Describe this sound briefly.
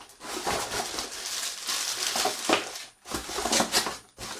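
Packaging being handled and pulled open: rustling and crackling in uneven spells.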